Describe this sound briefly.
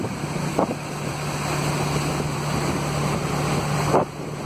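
Boat engine running at a steady hum, with water rushing past the hull and wind buffeting the microphone.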